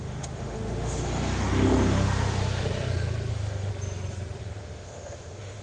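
A motor vehicle passing by out of view, its engine sound swelling to a peak about one and a half seconds in and then fading away.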